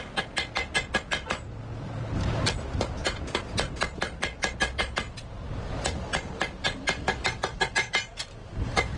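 Wooden mallet striking thin sheet metal laid over a steel edge, folding its edge. The blows come fast, about five a second, in three runs with short pauses between them, each blow with a short tinny metallic ring.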